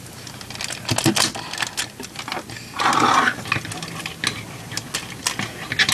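Plastic parts of a Transformers Bumblebee action figure clicking and snapping as they are folded and pushed into place by hand: a run of small irregular clicks, with a sharper snap about one and a half seconds in and a brief rustle around three seconds in.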